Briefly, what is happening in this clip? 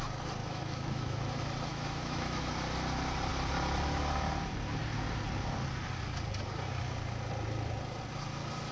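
Yamaha motorcycle engine running steadily while riding along a dirt road.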